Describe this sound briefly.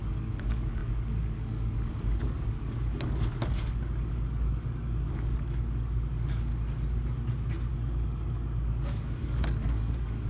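Excavator's diesel engine running steadily under work, with scattered short clanks and knocks as the boom and bucket move.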